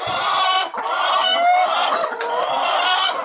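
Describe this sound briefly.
A flock of brown laying hens clucking continuously, many overlapping calls at once.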